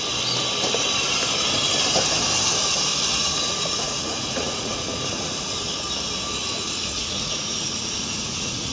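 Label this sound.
RC car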